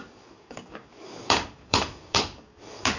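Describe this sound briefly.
Hand hammer striking red-hot steel on an anvil: a blacksmith drawing out and shaping the ears of a wrapped-eye axe blank.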